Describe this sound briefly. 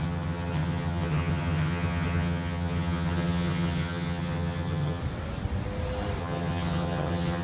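Busy city road traffic: cars, vans and buses passing in a steady wash of engine and tyre noise.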